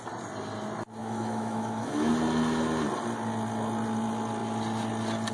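Keurig single-cup coffee brewer running as it brews, a steady pump hum that changes pitch briefly about two seconds in.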